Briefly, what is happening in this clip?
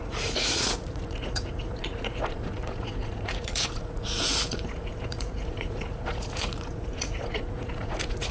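Close-miked slurping and chewing of noodles.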